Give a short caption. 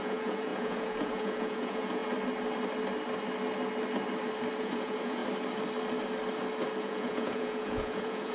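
Wug2-83A coffee grinder's motor running its 83 mm flat burrs at a steady speed of about 360 rpm, a constant whirring hum with a clear steady tone that does not change.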